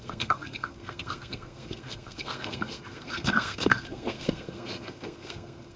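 Newfoundland puppy snuffling and breathing right at the microphone, with scattered clicks and rustles as its fur and nose brush against it; the busiest stretch is a little past the middle.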